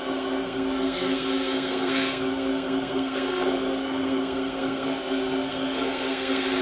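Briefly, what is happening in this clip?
Wood lathe running with a steady motor hum while a skew chisel cuts a V-groove into the spinning spindle. The cutting comes in several separate passes of high scraping and shaving noise over the hum.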